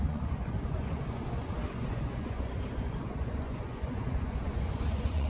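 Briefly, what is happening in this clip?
Street traffic: a long line of cars idling and creeping past, a steady low rumble.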